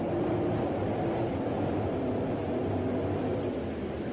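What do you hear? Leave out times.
A loud, steady rumbling drone whose pitch slowly wavers up and down.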